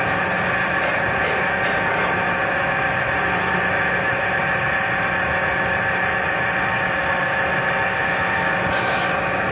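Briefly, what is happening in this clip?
Pulian AG50-600 twin-shaft shredder running steadily, its electric gearmotor turning the cutter shafts as they shred polyester (Tetoron) fabric. The noise is continuous, with a steady whine of several tones over it.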